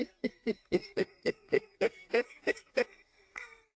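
A man laughing hard in a long run of short, breathy pulses, about four a second, slowing and fading out near the end.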